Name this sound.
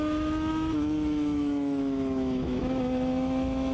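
motorcycle engine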